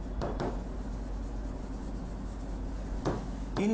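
Pen stylus rubbing and scratching across the glass of an interactive display while writing a line of text, with a low steady hum underneath.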